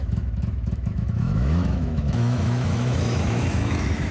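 Ski-Doo snowmobile engine revving as the sled pulls away, its pitch climbing about one and a half seconds in, then running loud and steady as it drives past.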